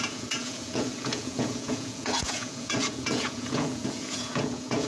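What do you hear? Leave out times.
A steel spoon stirring spice powders into hot oil in a stainless steel pan, scraping and clinking irregularly against the pan, with the oil sizzling.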